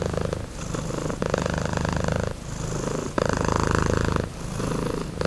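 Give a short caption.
A domestic cat purring.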